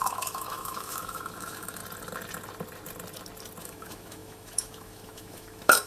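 Thick milky barley porridge poured through a metal sieve into a glass mug, a filling sound whose pitch rises slightly as the glass fills and then fades out. Two sharp knocks near the end.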